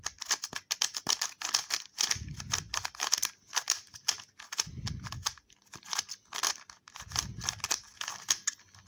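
Plastic 3x3 puzzle cube being turned by hand: quick, irregular clicking and clacking of its layers. The cube is dry and unlubricated and turns stiffly. A dull low sound comes about every two and a half seconds.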